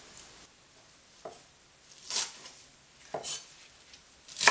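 Cleaver chopping spring onions and coriander into lengths on a wooden cutting board: four slow strokes, about one a second, the last the loudest.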